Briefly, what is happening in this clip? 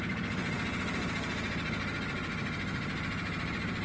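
Tour boat's engine running steadily as the boat cruises along the stream, a constant low drone.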